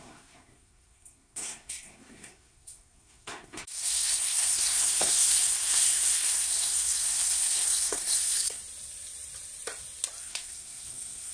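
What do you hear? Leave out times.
Sliced onions and tomato frying in hot oil in a metal wok.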